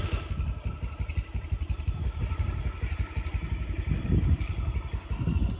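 Low, uneven rumble of a moving vehicle, heard from on board.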